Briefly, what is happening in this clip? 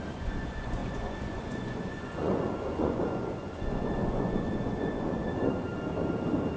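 Thunderstorm.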